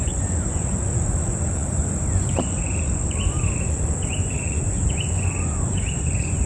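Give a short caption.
Steady high-pitched insect chorus over a constant low rumble, with scattered short bird chirps.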